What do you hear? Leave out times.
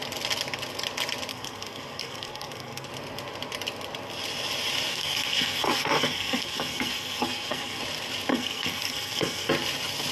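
Fried rice with egg and minced pork sizzling in a nonstick pan while a wooden spatula stirs and scrapes it, with frequent sharp taps of the spatula against the pan.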